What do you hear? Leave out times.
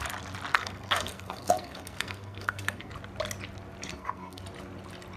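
Golden retriever lapping water from a plastic bucket with ice cubes in it: bouts of quick, splashy laps broken by short pauses.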